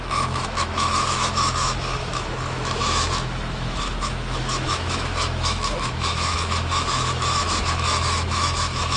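Twin Suzuki outboard motors running steadily with the boat under way, a continuous low hum, while a fishing reel is cranked in on a hooked fish.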